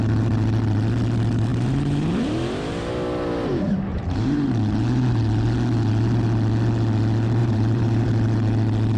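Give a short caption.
Supercharged V8 of a front-engine dragster idling through open zoomie headers.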